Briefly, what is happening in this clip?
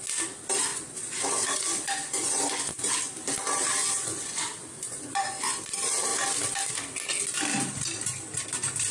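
Steel ladle stirring and scraping popcorn kernels in an aluminium pressure cooker, clinking on the metal.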